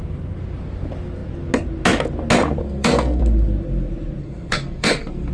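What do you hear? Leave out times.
Steady low rumble of road traffic passing nearby.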